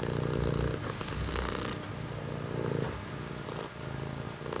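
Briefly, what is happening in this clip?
Domestic cat purring steadily while being stroked, the purr swelling and easing in a slow regular rhythm with each breath.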